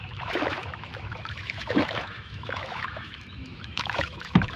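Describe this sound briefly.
Hooked channel catfish thrashing and splashing at the water's surface while it is reeled in toward the boat.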